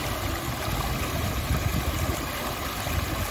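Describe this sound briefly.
A shallow stream rushing over stones and small rapids: a steady flow of splashing water.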